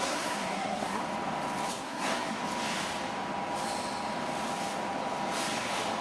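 Shrink wrapping machine running with a steady mechanical hum and a constant high whine, while clear plastic shrink film rustles and crackles in short bursts as it is pulled and threaded through the machine.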